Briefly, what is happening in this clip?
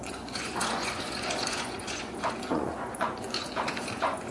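Water poured from a plastic bottle into a cup of dry macaroni.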